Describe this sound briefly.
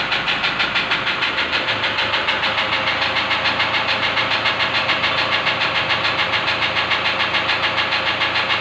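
Toyota Hilux common-rail diesel engine idling with a steady, even knock. The injector feedback readings point to a damaged number 1 injector as the cause of the knocking.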